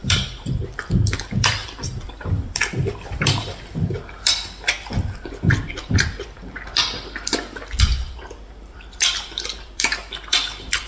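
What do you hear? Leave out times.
Close-miked chewing and eating of pounded yam with ogbono soup and stew meat.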